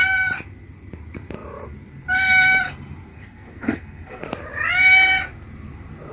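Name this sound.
animal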